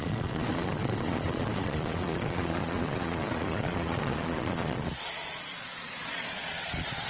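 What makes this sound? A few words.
electric drill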